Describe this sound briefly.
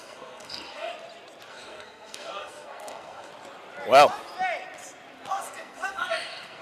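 Dodgeballs bouncing and striking on a hardwood gymnasium floor amid players' echoing voices and calls.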